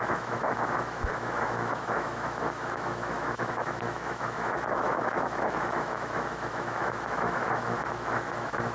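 Shortwave receiver static from a Realistic DX-302: a steady, muffled hiss with scattered crackles and pops, no clear station coming through.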